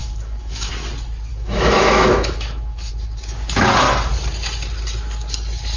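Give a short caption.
Two brief rustling, scraping handling noises.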